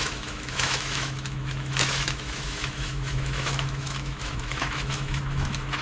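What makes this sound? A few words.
hose spray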